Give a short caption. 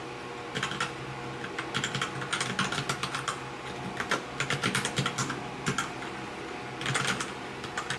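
Typing on a Royal Kludge RK61 mechanical keyboard.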